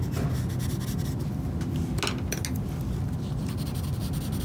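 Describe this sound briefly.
Graphite pencil drawing on sketchbook paper: a run of short, irregular scratching strokes, over a steady low room hum.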